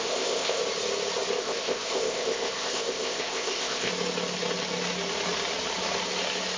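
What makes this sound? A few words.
jigsaw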